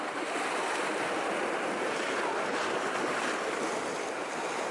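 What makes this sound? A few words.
ocean surf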